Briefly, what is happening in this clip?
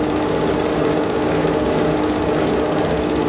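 Home-movie film projector running: a steady mechanical whirr and even, rapid clatter of the film transport, with a constant hum.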